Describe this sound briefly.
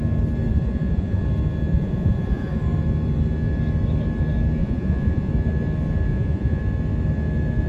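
Airliner cabin noise during the climb after takeoff: a steady, heavy engine drone and rushing air, strongest in the low hum, with a thin constant whine running through it.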